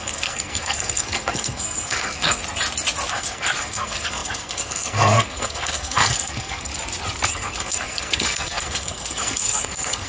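Two dogs play-wrestling: their paws scuffle and click on concrete, with small dog vocal sounds. One short, louder, low-pitched sound comes about halfway through.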